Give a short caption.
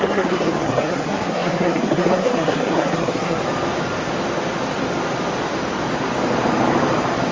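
Steady mechanical rumble with a low, wavering engine-like hum, like heavy machinery running.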